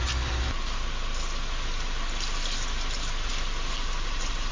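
Water running steadily from a small tap and splashing onto hands being rinsed. Under the first moment, an idling engine's low hum cuts off.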